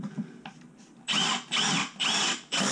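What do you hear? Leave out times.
Cordless drill driving a Tapcon concrete screw through a plastic toilet flange into a concrete floor: a few light knocks of handling.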